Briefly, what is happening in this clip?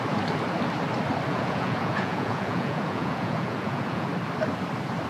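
Steady rushing noise with a few faint ticks scattered through it.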